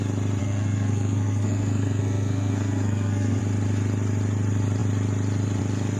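Boat engine running steadily at a constant speed, a low even drone with no change in pitch.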